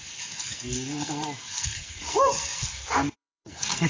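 A voice: a drawn-out call with a wavering pitch about a second in, then a short call that rises and falls about halfway through, over faint outdoor background. The sound cuts out completely for a moment near the end.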